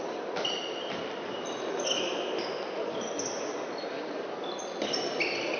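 Sports shoes squeaking again and again on an indoor court floor as handball players shuffle and shift in defence, with a few sharp knocks of a ball or feet in between, echoing in a large hall.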